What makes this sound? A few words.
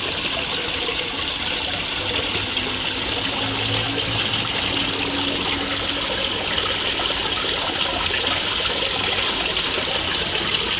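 waterfall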